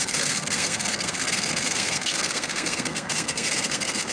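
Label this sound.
firework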